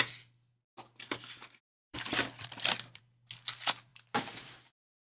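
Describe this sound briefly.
Cardboard card box being torn open and its foil trading-card packs handled and ripped open, in a run of short tearing and crinkling bursts.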